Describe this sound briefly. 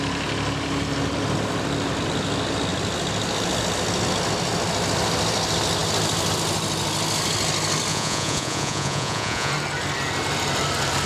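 Vintage farm tractors, among them a little grey Ferguson, driving past one after another with their engines running steadily.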